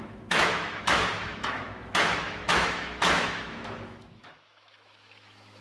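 A series of about six heavy thuds in an uneven rhythm, each ringing out briefly. They stop about four seconds in, leaving a low steady hum.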